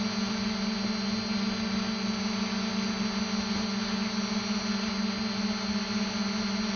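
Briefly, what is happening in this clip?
A drone's electric motors and propellers whining steadily in flight, heard from its onboard camera: a strong low hum under a thin high whine, unchanging throughout.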